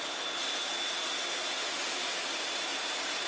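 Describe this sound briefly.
Motor grader's diesel engine running steadily under load, with a steady high whine over the engine noise.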